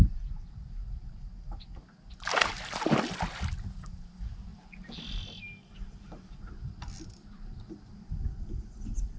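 A splash of water beside the boat about two and a half seconds in, lasting about a second, after a loud thump at the very start, over a steady low rumble of wind on the microphone.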